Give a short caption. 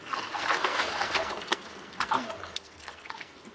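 Hands splashing and sloshing in shallow stream water in irregular bouts, with quieter stretches between.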